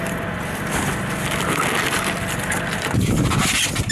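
Shrink-wrapped cases of plastic water bottles being handled and stacked, the plastic crinkling and crackling, over a steady low hum. The handling gets louder and rougher in the last second.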